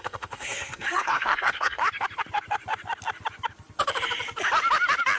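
A man laughing hysterically in a rapid, high-pitched, rhythmic cackle of several pulses a second, pausing briefly about a half and three and a half seconds in.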